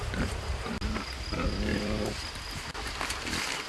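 A pig grunting once in a low, drawn-out call about one and a half seconds in, over a low rumbling noise.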